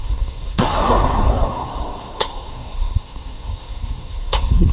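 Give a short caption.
Gunshots on a shooting range.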